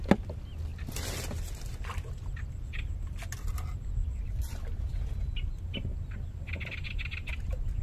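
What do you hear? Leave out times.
Scattered light clicks and rattles of a rusty wire fish trap being handled on a wooden boat deck, over a steady low rumble.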